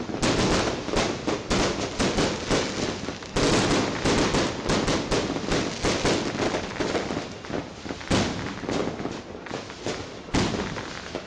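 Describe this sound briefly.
Aerial fireworks bursting one after another in a dense, continuous barrage of bangs.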